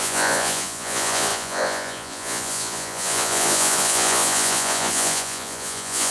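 Thin fabric of an inflatable dinosaur costume rustling and crumpling as it is pulled off and bundled down.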